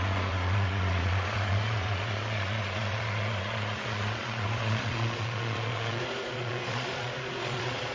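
Cockshutt 40 tractor engine running hard and steady under load while pulling the weight-transfer sled, its pitch shifting slightly about halfway through.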